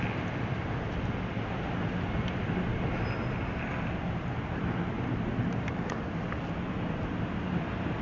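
CN freight train of autorack and tank cars rolling steadily across a steel railway bridge: a continuous noise of wheels on rails with a low hum, and a few faint ticks about six seconds in.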